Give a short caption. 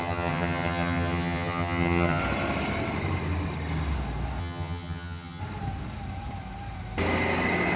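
Automated side-loader garbage truck emptying a wheelie bin: the hydraulic lift arm whines up and down.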